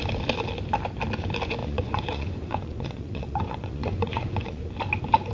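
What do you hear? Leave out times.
A straw stirring a drink in a plastic cup: many small, irregular clicks and scrapes as it knocks and rubs against the cup.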